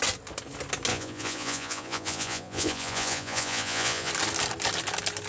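Clear plastic parts bags crinkling and rustling as they are lifted and handled, a dense run of crackles with one sharp crackle just after the start.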